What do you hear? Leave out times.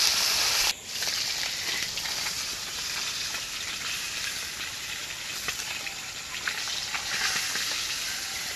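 Whole fish frying in hot oil in an iron karahi.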